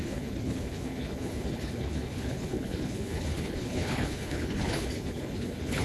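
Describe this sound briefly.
Steady low rumble of a city transit bus running, engine and road noise heard from inside the passenger cabin.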